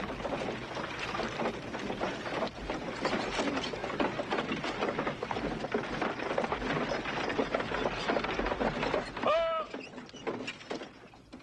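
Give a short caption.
A horse-drawn covered wagon rolling in.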